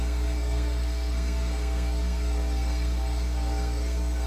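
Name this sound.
mains hum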